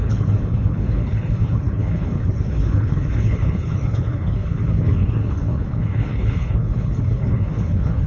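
Steady low rumble of a slow-moving double-stack intermodal freight train rolling across a street crossing, heard from inside a car.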